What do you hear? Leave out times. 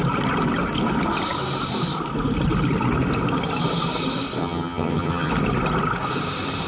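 A scuba diver breathing through a regulator, heard underwater: a low rumble of breath through the demand valve.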